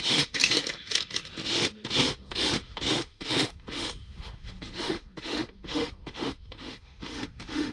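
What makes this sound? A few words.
hoof rasp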